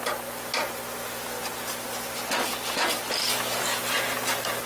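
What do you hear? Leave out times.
Scattered light metallic clicks and taps of a long screwdriver and screws against the sheet-metal chassis of a Behmor 1600 coffee roaster being screwed back together.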